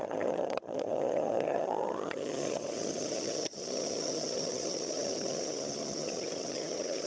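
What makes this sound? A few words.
surf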